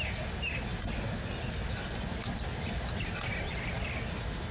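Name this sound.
wood fire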